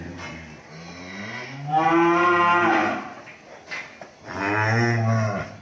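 Cattle mooing: a long low moo that swells into a loud call about one and a half seconds in, then a second moo about four and a half seconds in.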